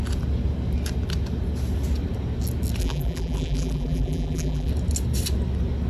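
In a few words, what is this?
ratchet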